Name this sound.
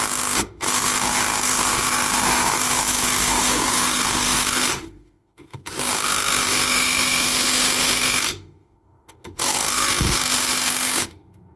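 impact wrench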